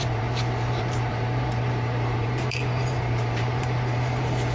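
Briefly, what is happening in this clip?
Small irregular clicks of a precision screwdriver turning a screw out of the bayonet mount of a Nikon DX 18-55mm VR lens.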